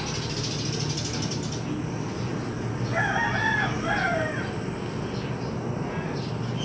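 A rooster crowing once in the background, about three seconds in, over a steady low hum.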